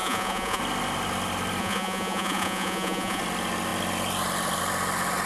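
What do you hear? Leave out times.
ACE 550 NG tractor's diesel engine running while it powers a tractor-mounted backhoe digging and dumping soil. The engine note shifts a few times as the digging loads it.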